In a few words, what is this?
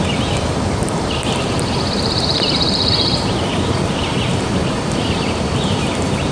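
campfire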